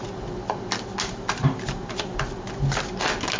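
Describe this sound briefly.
A deck of tarot cards being shuffled and handled.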